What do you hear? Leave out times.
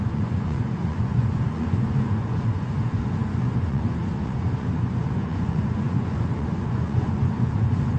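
Steady low rumble of tyres and engine heard inside a car cruising on a highway, with a faint steady whine above it.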